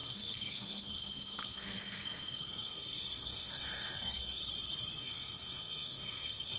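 Insects chirping steadily: a constant high trill with a pulsing note repeating about four times a second.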